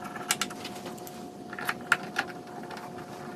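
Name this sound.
screws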